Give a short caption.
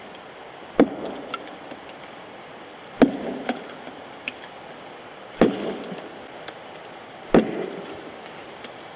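Heavy hand-carved wooden maul striking a steel wedge driven into a log.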